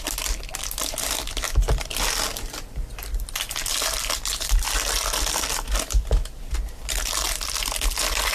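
Shiny plastic wrappers of Bowman Chrome baseball card packs being torn open and crinkled by hand, in irregular spells of crackling with two short lulls, the loudest spell near the end.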